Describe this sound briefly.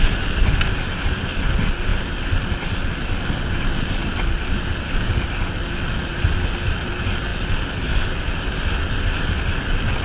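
Mountain bike rolling along tarmac, with a steady rush of wind on the microphone and the hiss of the tyres on the road.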